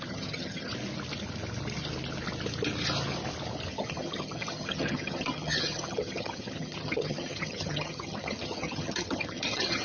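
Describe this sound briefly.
Rendang sauce simmering and bubbling in a wok.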